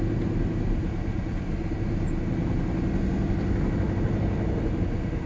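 Lifted Chevy Silverado pickup driving, its engine and drivetrain running in a steady low drone with no change in pitch or level.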